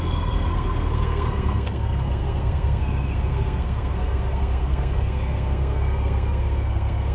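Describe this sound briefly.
Peterbilt semi-truck's diesel engine running under way, heard from inside the cab as a steady low drone.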